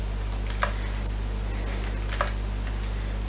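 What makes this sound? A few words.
computer clicks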